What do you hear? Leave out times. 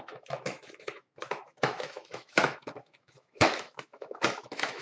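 Cardboard card boxes and plastic pack wrapping being torn open and handled: a run of irregular rustles, crinkles and rips.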